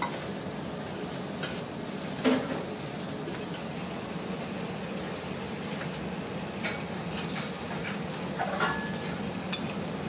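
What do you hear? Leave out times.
Fried noodles sizzling on a flat iron griddle while metal tongs toss them, clacking and scraping against the hot plate.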